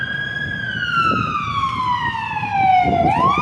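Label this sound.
siren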